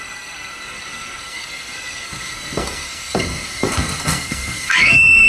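A steady high whine over a faint hiss, then a few sharp knocks between about two and a half and four seconds in. Near the end comes the loudest sound, a shrill squeal that glides up and holds for most of the last second.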